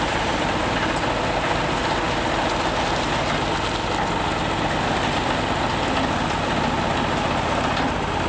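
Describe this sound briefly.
Machinery engines running steadily near idle: the Ford 550 backhoe's engine powering the hydraulic drive of a Teagle Spiromix concrete mixer.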